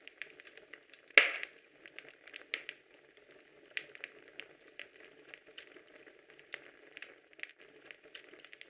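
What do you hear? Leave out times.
Sparse, irregular crackling clicks over a faint hiss.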